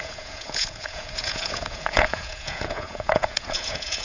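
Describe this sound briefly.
Steady rush of high wind and wind-chop spray against an action camera's housing on a sailing kayak, with a few sharp knocks from the boat and its rigging.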